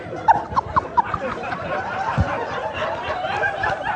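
A person laughing in short, rhythmic bursts for about the first second, giving way to a murmur of audience laughter and chatter.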